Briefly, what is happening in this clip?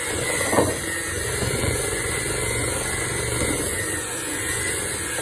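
Electric hand mixer running steadily, its metal beaters churning thick brownie batter, with a few brief knocks along the way.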